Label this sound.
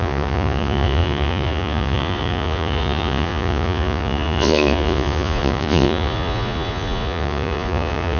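pot lid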